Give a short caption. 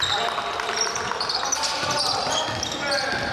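Basketball game in a large sports hall: players' voices and shouts echoing, with a basketball bouncing on the court floor and short sharp knocks and squeaks of play.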